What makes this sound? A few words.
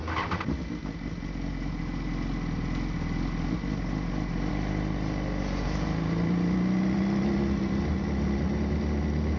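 motorcycle engine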